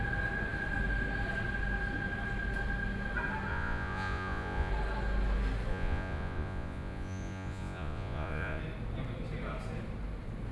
Yangpu District, Shanghai - soundwalk
From the building to the subway station, Went underground platforms, Binaural recording, Zoom H6+ Soundman OKM II
Shanghai, China